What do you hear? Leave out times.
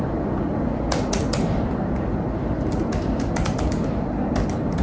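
Typing on a laptop keyboard: quiet, irregular key clicks.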